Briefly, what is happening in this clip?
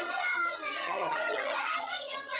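A room full of children talking and calling out over one another: a continuous, excited, high-pitched chatter.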